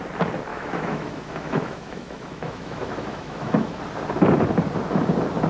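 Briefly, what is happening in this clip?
Recorded thunderstorm.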